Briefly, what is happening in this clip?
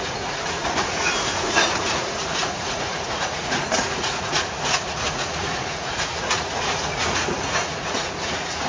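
Freight train of open-top hopper wagons rolling past close by, its wheels clacking over the rail joints in a continuous run of clicks and rattling.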